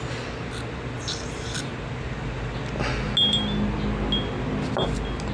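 Small glass vial and syringe being handled: three light clinks with a short glassy ring, the middle one loudest, over faint rustling.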